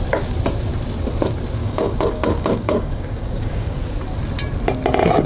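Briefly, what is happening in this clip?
Chopped vegetables sizzling in hot oil in a non-stick pan.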